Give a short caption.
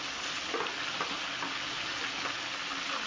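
Beef and chicken drumsticks frying in hot oil in a cast-iron kazan, a steady sizzling hiss with a few light clicks.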